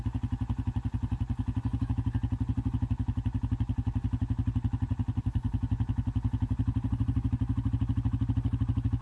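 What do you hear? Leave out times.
ATV engine idling steadily.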